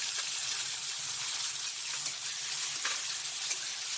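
Chopped tomatoes and onions sizzling in hot oil in an aluminium kadai, a steady frying hiss, while a metal spatula stirs them and scrapes the pan a few times.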